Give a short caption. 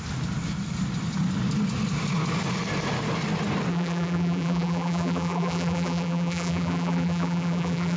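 Indonesian KAI diesel locomotive and its passenger coaches passing close at speed: a steady deep rumble of engine and wheels on the rails.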